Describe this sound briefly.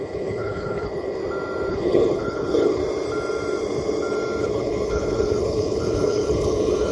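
HUINA K3362 RC tipper truck's sound module sounding a reversing beeper.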